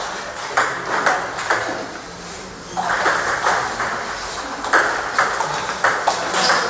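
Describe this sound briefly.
Table tennis ball clicking off the bats and the table in a rally.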